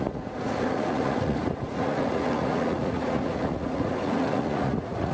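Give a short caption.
Warner & Swasey No. 4A turret lathe running under power, its chuck spinning.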